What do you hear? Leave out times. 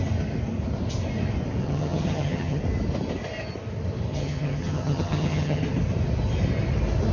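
Double-stack intermodal freight train rolling past close by: a steady loud rumble of the container well cars' wheels on the rails, with scattered sharp clicks and brief high squeaks from the wheels.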